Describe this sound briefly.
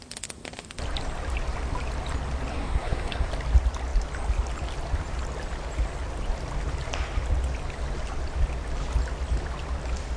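Campfire crackling with dense, sharp snaps of burning wood.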